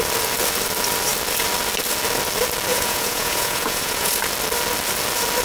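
A man chewing a bite of cheeseburger: scattered small wet mouth clicks, the clearest a little over one and a half seconds in, over a steady hiss and a faint steady hum.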